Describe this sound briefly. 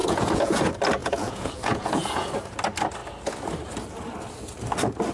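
Plastic glove box knocking, clicking and rubbing against the dashboard trim of a Volvo XC90 as it is pushed and lined up into its opening. The knocks are scattered and uneven.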